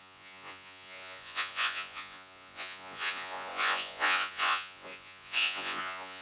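Irregular clicks and short plastic rattles of a taillight and license-plate bracket and its wiring connectors being handled, with a few sharp louder clicks past the middle.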